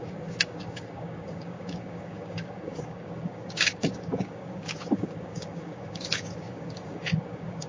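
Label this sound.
paper handling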